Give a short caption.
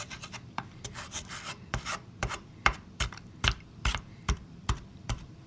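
Small plastic hammer tapping and scraping at soaked, softening toy excavation bars in a glass baking dish: quick, irregular taps.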